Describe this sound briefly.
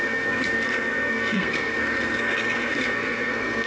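Steady electrical hum with a thin high whine on top, from a running appliance.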